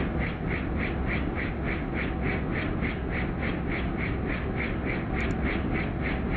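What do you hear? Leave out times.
Helicopter heard from inside the cabin.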